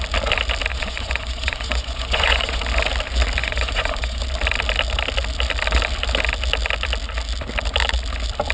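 Mountain bike climbing a gravel road, picked up by a camera on the bike or rider: irregular crunching and rattling from the tyres on loose gravel over a steady low rumble of wind and vibration on the microphone.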